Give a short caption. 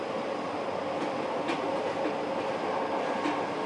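Fukuoka City Subway 1000N-series train running, heard from inside the car: a steady rumble of wheels and running gear with a faint whine.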